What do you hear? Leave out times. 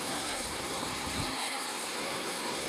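Airbus A320 jet airliner on final approach, its engines heard as a steady, even roar with no distinct tones.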